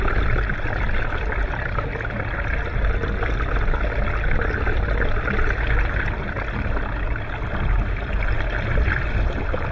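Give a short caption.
Water rushing over a camera held underwater.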